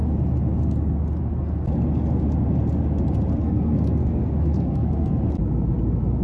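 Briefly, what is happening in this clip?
Boeing 737-900ER cabin noise in flight: the steady low rumble of the jet engines and airflow over the fuselage.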